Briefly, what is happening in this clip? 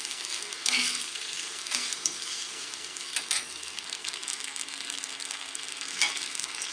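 Cooked spaghetti being tossed and stirred in a hot stainless steel pan with a metal fork and spoon: a steady sizzle, broken by frequent clicks and scrapes of the utensils against the pan.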